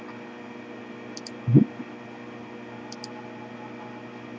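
Computer mouse double-clicking twice, about two seconds apart, over a steady low electrical hum, with one brief low voice sound just before the second click.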